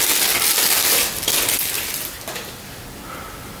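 A thin clear plastic bag crinkling as a USB cable is handled and pulled out of it. The crinkling is strongest in the first second and a half, then dies down.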